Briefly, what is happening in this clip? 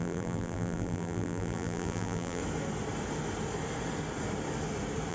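Locomotives standing at a railway station, running steadily: a loud continuous rumble and hiss from a Nilgiri Mountain Railway steam locomotive with a diesel locomotive beside it.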